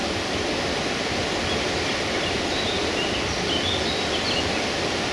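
Steady outdoor rushing ambience, an even noise with no engine or rail sound, with a few faint high chirps in the middle.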